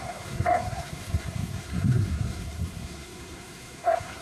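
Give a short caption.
Estonian hound giving tongue while running a hare.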